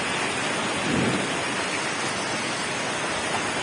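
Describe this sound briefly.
Steady rushing of heavy rain and muddy floodwater pouring down a flooded lane.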